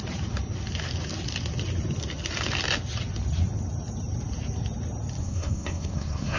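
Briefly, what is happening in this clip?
Steady high-pitched insect drone, with scattered snaps and crackles of dry sticks being laid into a small metal wood stove.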